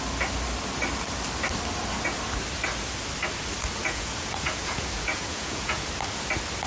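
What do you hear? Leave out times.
Early-1930s F.M.S. Mauthe box wall clock ticking.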